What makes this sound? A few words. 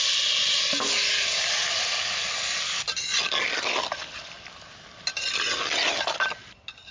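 frying food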